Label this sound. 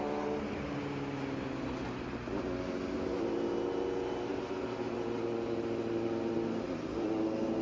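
motorcycle engine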